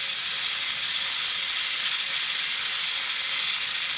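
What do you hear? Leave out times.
Fiber laser marker (JPT 60W MOPA source) deep-engraving a metal block.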